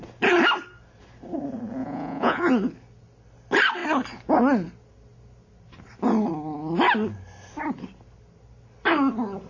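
Chihuahua puppy barking and growling in rough play: a string of short, high yaps and growls about once a second, with a longer rough growl about one and a half seconds in.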